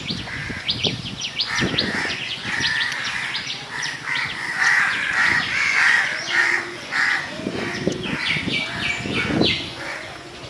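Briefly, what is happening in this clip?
A dense chorus of birds chirping and calling, with rapid short calls overlapping all the way through and some harsher calls among them.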